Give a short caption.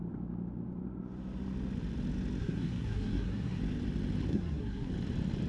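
Sport motorcycle engine running under way, its pitch creeping up.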